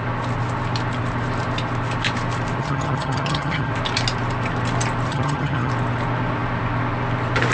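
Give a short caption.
Wet hands rubbing and lathering a bar of soap over a basin of water: soft wet squishing and crackling with scattered small clicks, over a steady low hum.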